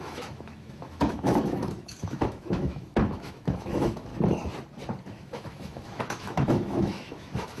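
A run of irregular thuds and knocks, some close together and some a second or more apart, with short voice-like sounds between them.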